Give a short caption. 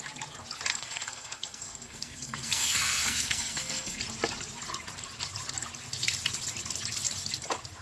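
Kitchen tap running into a sink as sliced raw beef is rinsed by hand and in a wire-mesh strainer, with splashing and small knocks.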